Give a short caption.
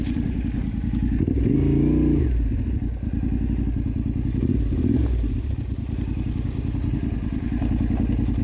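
Yamaha Ténéré 700 Rally's parallel-twin engine through an Akrapovič exhaust with the dB killer removed, running at low revs with several short throttle blips over a rocky trail. Loose stones and the bike clatter under the tyres.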